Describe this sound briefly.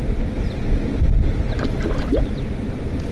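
Wind rumbling on the microphone at the riverbank.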